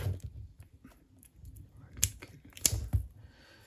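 Small cardboard card boxes being handled on a table: a few sharp clicks and taps, the loudest about three seconds in, followed by a soft rustle.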